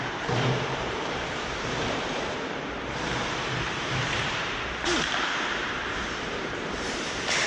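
Hockey game ambience at the rink: a steady wash of noise, with a sharp crack right at the start and a louder knock just under half a second in, typical of sticks and puck striking.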